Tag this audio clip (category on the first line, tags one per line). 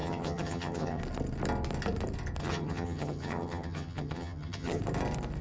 Soundscapes > Nature
electric
rain
longsample
raindrops
storm